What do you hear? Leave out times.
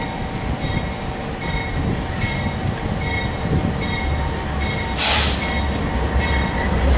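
CN freight train of auto-rack cars approaching and passing close by, growing louder.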